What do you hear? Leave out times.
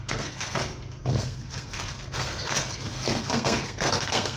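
Plastic bags crinkling and rustling with many small irregular clicks and crackles as bagged parts are worked loose from a polystyrene foam packing insert.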